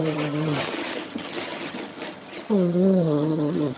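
Flat-faced Exotic Shorthair cat snoring in her sleep: two drawn-out, humming snores about three seconds apart, one at the start and one near the end.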